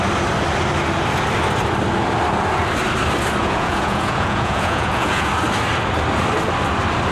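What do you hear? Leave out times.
Freight cars of a mixed train rolling past close by: a steady rumble and rattle of steel wheels on the rails, with a few sharp clicks. The passing cars are boxcars, lumber-loaded centerbeam flatcars and covered hoppers.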